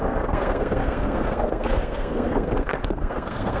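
Steady rushing noise picked up by a hockey goalie's body-worn Bluetooth microphone on the ice, with a few faint clicks about three seconds in.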